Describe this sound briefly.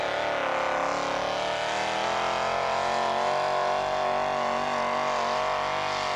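Pulling tractor's engine running hard under load as it drags the weight sled down the track.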